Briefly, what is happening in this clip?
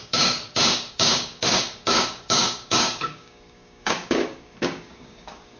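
Hammer tapping on a deep-wall socket to drive a new slip ring down onto a Ford 3G alternator's rotor shaft. A few single taps come first.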